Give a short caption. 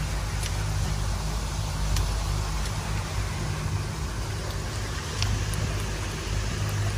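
Tour boat's motor running steadily under way, a low even drone.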